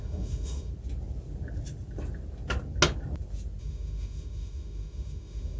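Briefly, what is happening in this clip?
Bristle paintbrush stroking a wet finish onto a wooden handle: faint, soft scratchy brushing.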